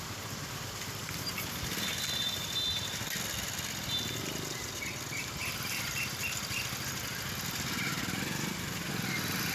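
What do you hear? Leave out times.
Motorcycle engines running steadily as the bikes cross the tracks, over a continuous low traffic rumble.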